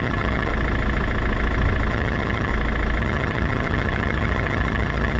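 Peugeot 407's 2.0 HDi four-cylinder turbodiesel engine idling steadily.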